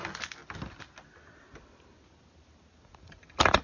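Hands handling clear plastic packaging: light clicks and taps in the first second, then two sharp plastic clicks close together near the end.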